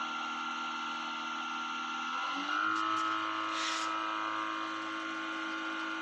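AMR 500 supercharger aerator blower, belt-driven by a 1 hp three-phase induction motor on an inverter, running with a steady whine. Between one and a half and two and a half seconds in, its pitch glides up and settles higher as the inverter speed is raised to 30 Hz. A couple of clicks and a brief hiss come around two and a half to three and a half seconds in.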